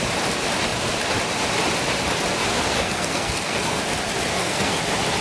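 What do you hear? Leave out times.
Torrential wind-driven rain and high wind of a supercell's core: a loud, steady rush of rain beating on and around a vehicle. It is the sign of the 80 to 100 mph straight-line winds in the storm's core.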